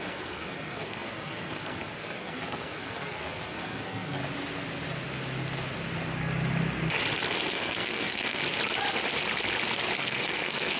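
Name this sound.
simmering stew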